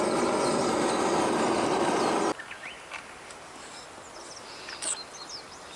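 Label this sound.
gas torch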